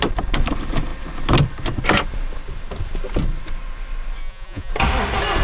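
Clicks and knocks of the key fob going into the ignition slot and the start button being pressed. About four and a half seconds in, the BMW N47 2.0-litre four-cylinder diesel engine cranks and starts, its first start with a new crankshaft pulley fitted.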